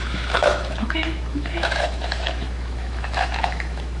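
Plastic bell pepper stem remover being pushed and twisted into the stem end of a raw bell pepper, the pepper's flesh giving short, irregular crackles and crunches, the loudest about half a second in.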